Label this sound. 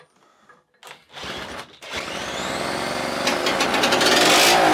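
outboard motor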